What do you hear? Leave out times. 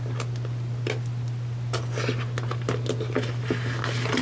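Soft crinkling of a clear plastic binder pouch and rustling of paper banknotes as bills are slipped into it.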